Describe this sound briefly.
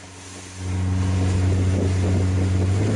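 Motorboat engine running under way.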